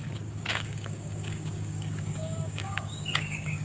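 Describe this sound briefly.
Steady high-pitched trill of insects in the grass, with short bird chirps now and then and a few light ticks.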